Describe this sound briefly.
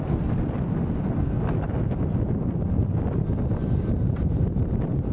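Wind buffeting the microphone of a camera riding on a moving electric bike: a loud, steady, deep rushing noise with no break.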